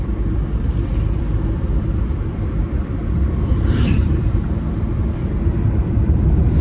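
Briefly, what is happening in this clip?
Inside the cabin of a moving Suzuki car: a steady low rumble of engine and road noise. Several brief rushes as oncoming vehicles pass.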